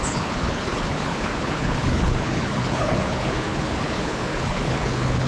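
Steady outdoor background hiss, with one faint, short, high chirp from a small bird near the start.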